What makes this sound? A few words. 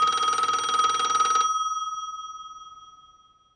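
bell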